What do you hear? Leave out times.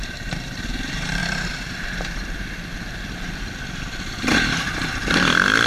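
KTM enduro motorcycle's single-cylinder four-stroke engine, running while riding a gravel track.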